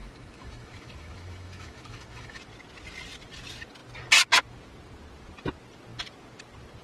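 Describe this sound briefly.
Small hard parts being handled at a workbench: faint scraping and rustling.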